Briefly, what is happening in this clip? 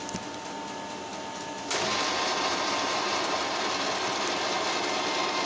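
Weiler capstan lathe running slowly through a screwcutting trial pass.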